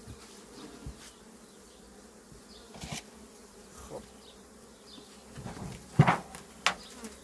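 Honey bees buzzing around the hives in a steady drone, with several knocks and thumps as the hive is opened, the loudest about five and a half seconds in when the wooden lid is lifted off.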